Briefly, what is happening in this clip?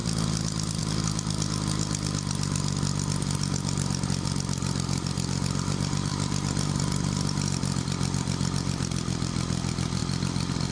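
Homemade 60 cc three-cylinder model ship's diesel engine running steadily.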